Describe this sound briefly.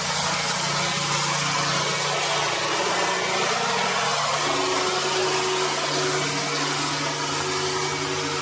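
Combustion engine of an agria 9500 remote-controlled track mower running steadily under load while it mows and mulches tall grass and brush.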